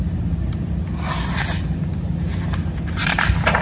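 A page of a picture book being turned by hand: a soft paper rustle about a second in, then a louder rustle and slide near the end as the page flips over. A steady low hum runs underneath.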